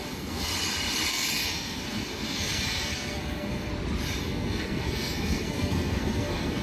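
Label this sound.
freight train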